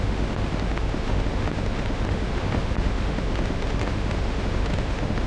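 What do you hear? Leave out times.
Steady hiss with a low hum underneath and a few sharp clicks: the noise floor of a silent archive film transfer, with no recorded sound of the scene.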